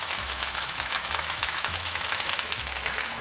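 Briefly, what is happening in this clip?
Onion paste frying in hot oil in a pan, sizzling and crackling steadily as a blended tomato puree is poured in and stirred with a silicone spatula.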